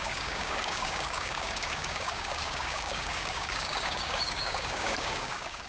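River water rushing over rocks in a shallow stream: a steady wash of running water that fades out near the end.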